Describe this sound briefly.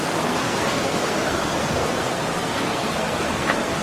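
Fast, shallow mountain river rushing over rocks: a steady, even rush of white water.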